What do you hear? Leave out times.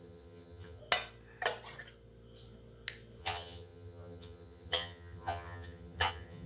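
Kitchen utensils and a steel bowl clinking and knocking in about a dozen sharp, irregular clicks, over the steady high-pitched chirring of night insects such as crickets.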